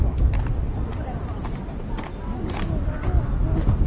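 Voices of passers-by talking over a low rumble of wind on the microphone, with footsteps on a wooden boardwalk about twice a second.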